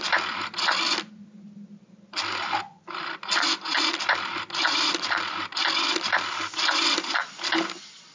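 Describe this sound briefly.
Baby Alive doll's motorized mouth chewing on a spoon.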